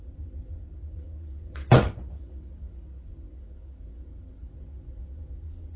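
A plastic paint squeeze bottle set down on a table with one sharp knock about one and a half seconds in, over a faint low hum.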